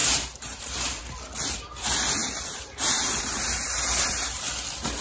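Plastic packaging rustling and crinkling as items are pulled out and handled, in a few short bursts and then steadily for the last couple of seconds.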